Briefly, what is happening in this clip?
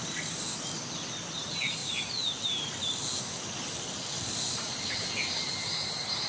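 A steady high-pitched insect chorus trills over a soft background hiss.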